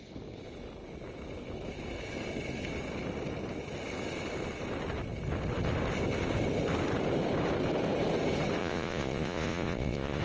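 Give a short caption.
Wind rushing over a Contour HD action camera's microphone as a skier speeds down a groomed run.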